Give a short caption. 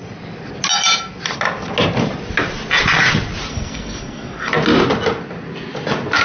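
Small metal parts and a tool clinking against a steel parts tray.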